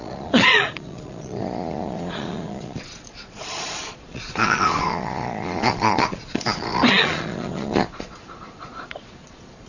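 A dog growling in long low stretches while a Siamese cat yowls at it as they play-fight, with a couple of short, loud cries that fall in pitch.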